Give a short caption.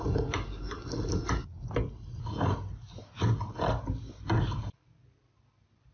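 Sticky, irregular clicking and crunching of thick grease being worked into the hand drill's metal gears, the teeth squelching through the fresh grease.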